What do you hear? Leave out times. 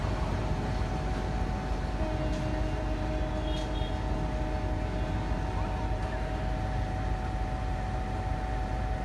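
Passenger coaches of a diesel-hauled intercity express passing through a station without stopping, wheels rumbling on the rails.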